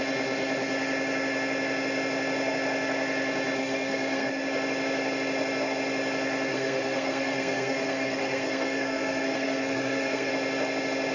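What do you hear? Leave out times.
Metal lathe running, its motor and gears giving a steady whine with several fixed tones while it turns a small metal part.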